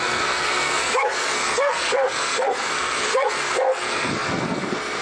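A dog barking about six times in quick succession, short sharp barks in a loose run, over a steady background noise.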